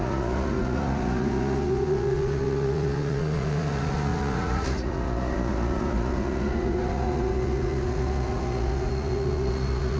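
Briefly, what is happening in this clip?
Race car engine heard from inside the stripped cabin, loud and revving hard. Its pitch climbs steadily and drops sharply at each upshift.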